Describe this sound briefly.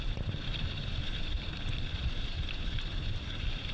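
Mountain bike rolling fast down a dirt trail: tyre rumble over the dirt and rattling of the bike, with wind on the camera microphone.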